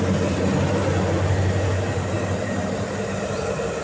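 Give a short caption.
Handheld electric hair dryer blowing steadily, drying a wet kitten's fur after a bath.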